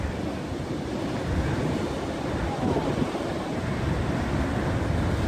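Heavy surf from a cyclone swell crashing and washing white over a rocky point, a continuous churning rush with a deep low rumble.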